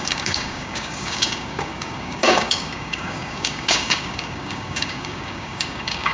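A few scattered sharp knocks and clicks, with two louder knocks about two and a half and three and a half seconds in.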